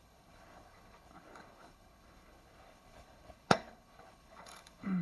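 A socket wrench straining on a tight nut on a starter: a few faint ticks, then one sharp metallic click about three and a half seconds in.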